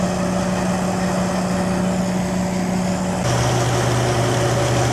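Fiat 480 tractor's three-cylinder diesel engine running steadily as it drives a peanut thresher, the engine and thresher drum humming together. About three and a half seconds in, the hum drops abruptly to a lower steady pitch.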